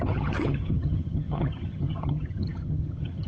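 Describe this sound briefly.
Scattered knocks and water sloshing around a kayak as a hooked kokanee salmon is reeled in.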